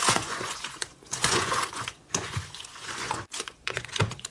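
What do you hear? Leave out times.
Foam-bead slime (floam) being squeezed and pressed by hand.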